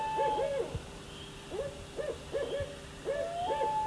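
Owl hooting: three quick series of short hoots, some opening with a higher, drawn-out note, over a steady low background rumble.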